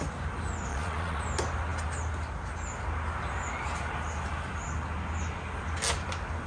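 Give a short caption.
A few scattered light clicks and taps as a Sprint Filter air filter element is handled and pressed into a motorcycle's plastic ram-air intake, over a steady low hum, with faint high chirps in the background.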